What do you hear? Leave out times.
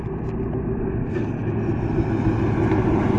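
A motor vehicle drives past.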